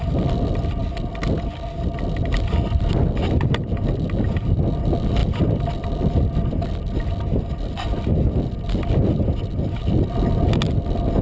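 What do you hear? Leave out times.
The 36-inch Coker unicycle tyre rolling downhill over a dirt and gravel fire road: a loud, continuous rough rumble picked up by a camera mounted on the unicycle.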